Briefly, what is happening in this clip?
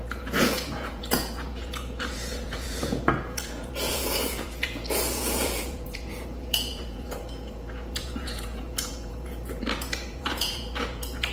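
A person eating ramen: utensils clicking and tapping against a bowl, with chewing and a few longer slurps of noodles.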